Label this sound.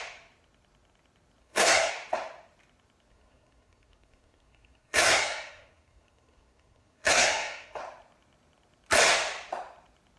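pellet pistol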